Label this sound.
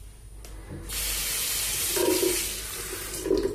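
water tap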